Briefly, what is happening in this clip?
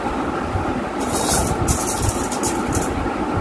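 Steady machine-like hum and rumble in the background.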